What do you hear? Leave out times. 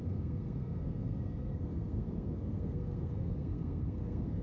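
Airbus A320 cabin noise from a window seat over the wing on final approach: the engines and rushing airflow make a steady, even rumble with a faint constant whine above it.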